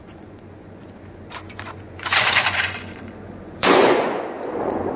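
A single shot from a Lynx 12 AK-pattern 12-gauge shotgun firing birdshot, a sharp report about four seconds in with its echo trailing off over more than a second. About a second before the shot there is a loud rustling noise lasting under a second.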